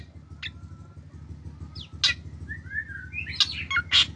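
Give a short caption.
Black drongo singing: a varied run of sharp, clicking whip notes mixed with warbling, gliding phrases, over a steady low hum.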